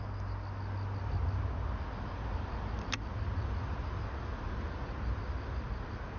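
Steady low outdoor rumble that grows a little stronger under one and a half seconds in, with one sharp click about three seconds in.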